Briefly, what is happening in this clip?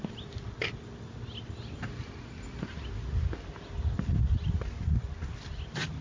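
Footsteps on pavement.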